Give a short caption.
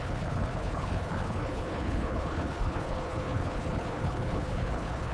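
Deliberately overdriven, clipped edit audio at near full volume: a steady wash of noise across all pitches with a few faint held tones buried in it, with no change throughout.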